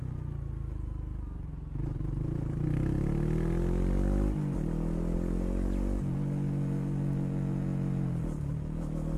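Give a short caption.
Honda CB125R single-cylinder motorcycle exhaust through a BEAMS R-EVO muffler with the baffle fitted, its pitch rising and falling as the engine is revved.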